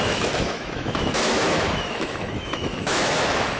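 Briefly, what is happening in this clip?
A homemade firecracker mat going off: a fast, nearly continuous barrage of firecracker bangs at very high level, with only a few brief lulls. Short whistles are heard now and then among the bangs.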